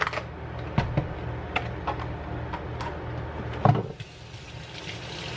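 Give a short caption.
Several light clicks and knocks from handling a carton and a glass blender jar.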